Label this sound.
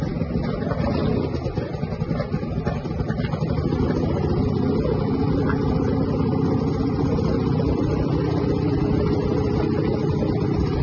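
engine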